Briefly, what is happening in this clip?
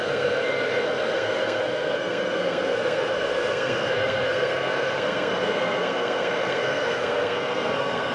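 A 1/14-scale RC Mercedes-Benz tipper truck's sound module plays a diesel truck engine running at low revs, steady with slight rises and falls in pitch.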